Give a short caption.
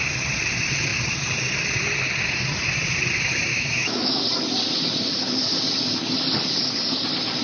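Gravity-feed paint spray gun hissing steadily as compressed air atomizes paint.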